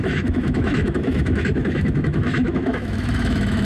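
Beatboxing through a stage PA: a deep, continuous bass buzz under sharp snare-like hits in a steady beat.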